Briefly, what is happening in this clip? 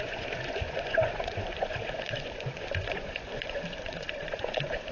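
Underwater sound picked up by a camera moving over a coral reef.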